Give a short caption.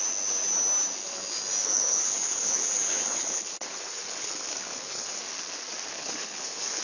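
Multi-tank ultrasonic cleaning machine running.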